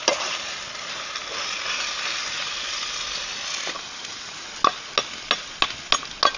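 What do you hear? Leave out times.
Sliced banana stem sizzling as it is stir-fried in a wok over a wood fire.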